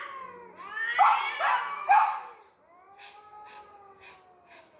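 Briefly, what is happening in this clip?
Two cats in a standoff yowling at each other in long rising-and-falling wails, while a small dog barks sharply in runs of several barks.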